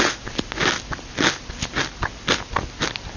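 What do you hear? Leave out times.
Close-miked crunching and chewing of crisp square potato and sweet potato chips in the mouth.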